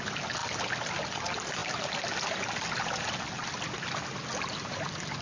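Pond water splashing and churning as a dense crowd of hungry fish jostle at the surface for food: many small splashes over a steady wash of water.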